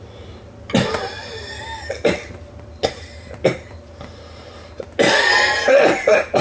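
A man coughing: one cough about half a second in, a few short single coughs after it, then a longer, louder coughing fit near the end.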